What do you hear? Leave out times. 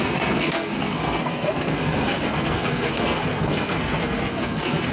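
Large hail and heavy rain pelting pavement and parked cars: a dense hiss filled with rapid clicks of hailstones striking, with a few louder single knocks.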